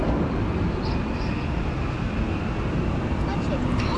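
Steady low rumble and hiss of outdoor noise, with no distinct events.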